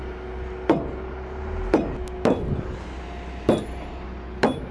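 A hammer striking a steel pry bar wedged into heavy timber: six sharp blows about a second apart, some with a short metallic ring.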